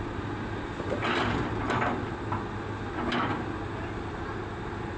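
Excavator diesel engine running steadily with a low hum. Three short, louder bursts of noise come over it, about a second apart.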